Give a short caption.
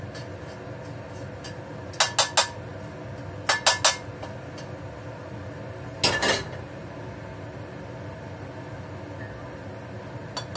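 A spatula scraping and tapping against a wok as stir-fried egg with tomato and carrot is emptied into a bowl.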